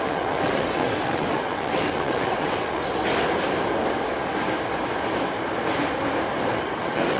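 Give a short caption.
Hankyu 8000 series electric multiple unit running at speed, heard inside the passenger car: a steady rumble and hiss of wheels on rail.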